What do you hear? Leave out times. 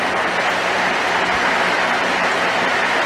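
Steady trickling hiss of water from an aquarium filter, with a low steady hum underneath.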